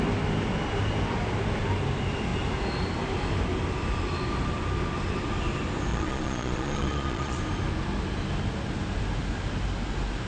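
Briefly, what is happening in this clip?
Steady rumble of city traffic.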